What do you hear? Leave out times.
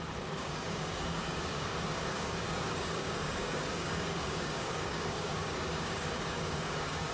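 Pink noise from the Żłob Modular Entropy analog Eurorack module.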